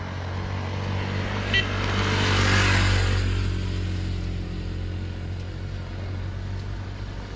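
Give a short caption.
Hero Xpulse 200 single-cylinder motorcycle engine running as the bike rides along a gravel dirt track, the revs rising and falling, with several louder surges of rushing noise.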